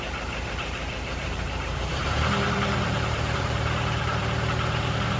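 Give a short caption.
Bobcat 743B skid steer's engine running.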